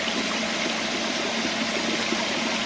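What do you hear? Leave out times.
Creek water pouring steadily over rock and into a wooden micro-hydro intake box, an even rushing splash.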